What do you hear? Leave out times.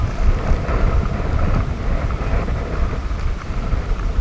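Wind buffeting a worn camera's microphone as a skier glides down a groomed slope, with skis hissing over the snow. Faint voices carry in from around the run early on.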